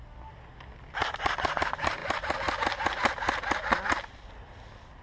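AK-style airsoft electric rifle firing one sustained full-auto burst of about three seconds: a rapid, even string of sharp shot clicks over the whir of the gearbox motor, starting a little over half a second in and stopping abruptly.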